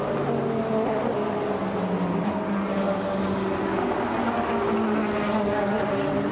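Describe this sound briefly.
Several race car engines running at once, their pitches drifting up and down slowly.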